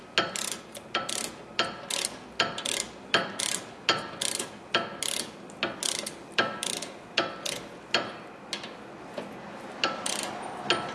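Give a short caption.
Hand ratchet wrench clicking as it is swung back and forth, running in the caliper mounting bracket bolts on a front brake.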